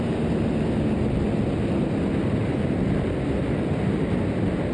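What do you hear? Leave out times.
Yamaha R1 sportbike's inline-four engine running at a steady cruise under heavy wind and road noise from riding at speed. Its pitch dips gently and rises again, with no hard revving.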